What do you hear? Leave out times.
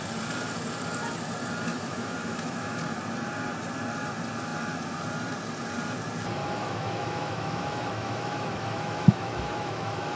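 Pellet grill running on a portable power station.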